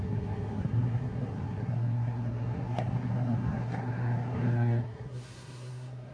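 City traffic ambience: a steady low rumble of vehicles with a few faint clicks, easing off about four and a half seconds in, followed by a short high hiss.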